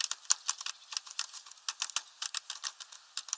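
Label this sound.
tapping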